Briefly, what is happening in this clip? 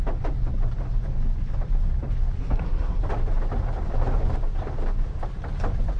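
Maruti Ignis reversing slowly over a wet, rough dirt road, heard from inside the cabin: a steady low rumble of engine and tyres, with scattered short taps and knocks.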